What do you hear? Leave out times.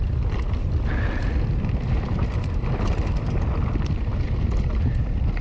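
Mountain bike being ridden over a loose dirt trail: a steady rumble of wind on the camera microphone and tyres rolling on the dirt, with scattered clicks and rattles from the bike.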